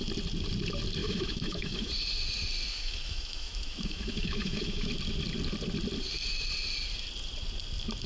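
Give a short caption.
Scuba diver breathing through a regulator underwater: a short hiss on each inhale.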